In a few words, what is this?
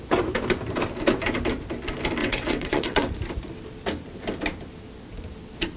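screwdriver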